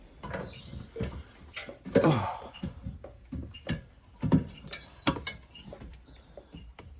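Irregular knocks and clanks of a person climbing an aluminium loft ladder and moving about at the loft hatch, with a short sound falling in pitch about two and a half seconds in.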